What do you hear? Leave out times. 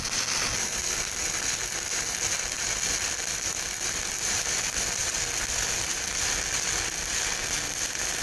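Stick-electrode arc welding.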